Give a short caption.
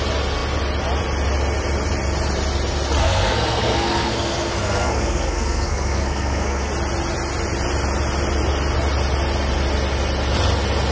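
Diesel tractor engines, a John Deere among them, running hard and steady under full load as two tractors chained back to back pull against each other.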